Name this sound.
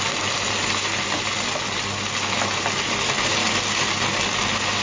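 frying food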